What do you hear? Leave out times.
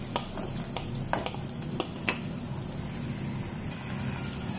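Sliced onions and shallots sizzling in hot oil in a pan.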